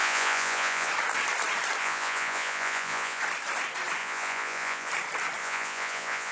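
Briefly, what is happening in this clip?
Audience applauding.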